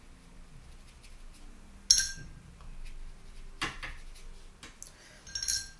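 A paintbrush clinks against a hard paint dish or water pot twice, about three and a half seconds apart, each clink ringing briefly. A duller knock falls between the two.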